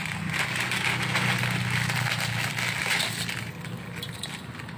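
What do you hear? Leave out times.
Noodles sizzling in a hot wok.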